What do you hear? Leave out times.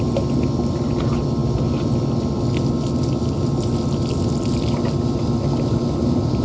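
Garden hose water running and splashing over a wet dog and into a plastic tub, steady throughout, over a low steady hum.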